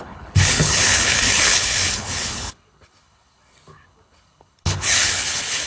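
Hot household steam iron pressed on a wet paper towel over a cedar board, hissing and sizzling as the water turns to steam to swell a dent out of the wood. A sharp knock about half a second in, then the hiss breaks off suddenly into near silence and comes back near the end.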